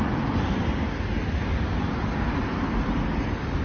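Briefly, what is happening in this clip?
Road traffic on a busy city street: a steady rumble of engines and tyres, swelling as vehicles pass.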